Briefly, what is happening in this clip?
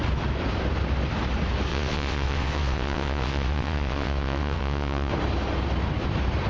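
Loaded crude oil tank cars of a long freight train rolling past: a steady heavy rumble of steel wheels on rail.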